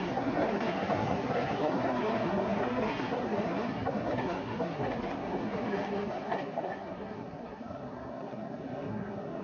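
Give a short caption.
Pendolino electric high-speed train passing at speed.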